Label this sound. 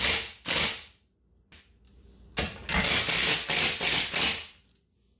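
impact driver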